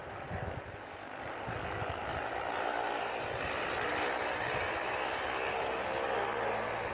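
Snowmobile engine running in the distance, getting steadily louder as the sled climbs the slope.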